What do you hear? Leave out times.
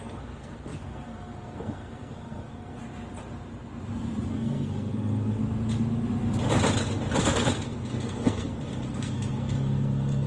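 Mercedes-Benz city bus heard from inside the passenger cabin.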